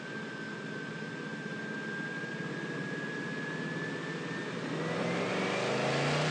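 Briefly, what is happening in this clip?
Centrifugally supercharged V8 on a chassis dyno making loaded pulls.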